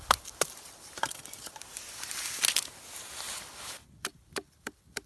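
Sharp knife cuts into wood, about three a second, as a wooden spoon blank is carved against a log. Before that, sharp snaps and a hiss from a small campfire.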